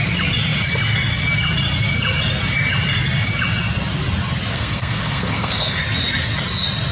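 Outdoor ambience: a steady low rumble with faint high bird chirps, clustered in the first half and again about six seconds in, and a few light ticks and rustles.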